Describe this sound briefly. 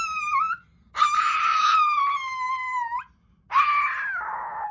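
Small dog howling.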